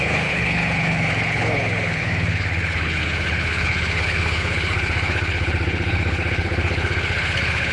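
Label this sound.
motorcycle engine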